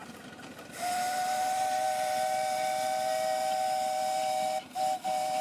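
Miniature live-steam locomotive's whistle blowing one long two-note blast with a rush of steam hiss. It starts about half a second in and is broken twice briefly near the end.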